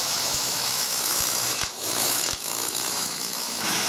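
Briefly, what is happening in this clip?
Long chains of domino tiles toppling.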